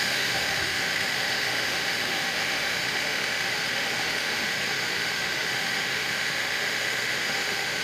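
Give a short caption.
Brookstone 12 V air compressor pumping against about 190 psi with a steady hum.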